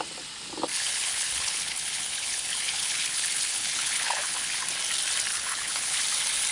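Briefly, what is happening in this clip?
Water trickling and splashing in a basin as red berries are rinsed and scooped out by hand, with a few short knocks.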